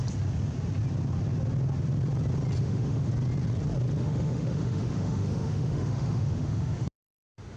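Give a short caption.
A loud, steady low rumble, of the kind that road traffic or a running engine makes.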